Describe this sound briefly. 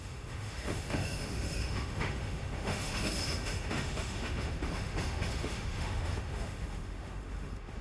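Freight train of container-laden flatcars rolling past at close range: a steady low rumble with repeated clicks and clacks of wheels over the rail joints. Brief high-pitched wheel squeals come and go.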